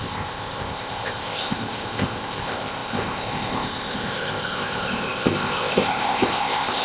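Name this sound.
steam train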